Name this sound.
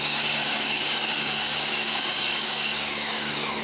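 paddle mixer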